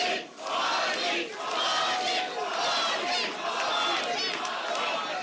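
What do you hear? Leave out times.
A crowd of supporters cheering and shouting, many voices at once.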